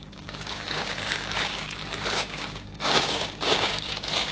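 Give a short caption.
Thin plastic bag crinkling and rustling in the hands as a lump of pastillage is pulled out of it: irregular crackly rustles throughout.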